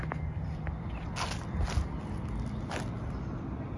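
Footsteps walking over dry grass and wood-chip mulch: a few separate crunching steps roughly a second apart, over a low steady rumble.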